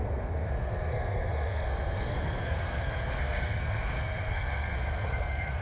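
A train passing by: a steady, loud rumble of wheels and wagons on the rails.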